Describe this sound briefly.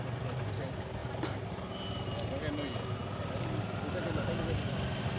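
People talking quietly and indistinctly over a steady low rumble, with a few faint clicks.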